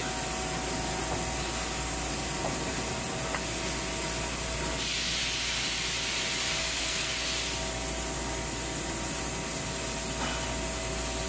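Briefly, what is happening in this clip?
Samsung 6TL CNC lathe running: a steady machine hum under a continuous hiss.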